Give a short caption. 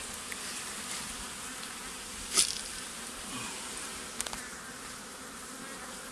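Honey bees buzzing around an opened hive.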